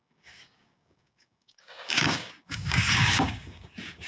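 Crumpled brown kraft packing paper rustling and crunching as it is handled and pulled from a cardboard box. It comes as a loud rustle about two seconds in and a longer one right after, following a nearly silent first half.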